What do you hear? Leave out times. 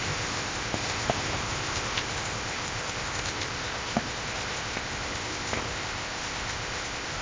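Light rain falling: a faint, steady hiss with scattered single drops ticking at irregular intervals.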